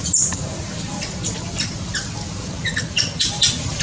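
Infant macaque giving short, high-pitched squeaks: one loud squeak just after the start, then a quick run of four or five about three seconds in.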